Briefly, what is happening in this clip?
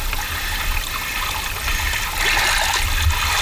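Muddy pool water sloshing and splashing around a person wading chest deep and pushing a floating backpack along.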